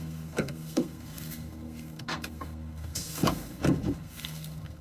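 Rear door of a 2005 Dodge Ram 2500 pickup being handled and opened: a few clicks and knocks from the handle and latch, with the loudest clunk about three and a half seconds in, over a steady low hum.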